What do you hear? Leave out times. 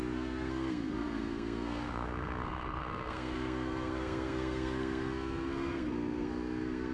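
Yamaha YZ dirt bike engine pulling away from low revs and accelerating through the gears. Its pitch climbs and drops back at each upshift, several times.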